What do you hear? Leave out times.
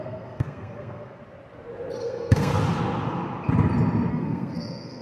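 Volleyballs being struck and hitting the floor of an indoor court: several sharp, echoing thuds at irregular intervals.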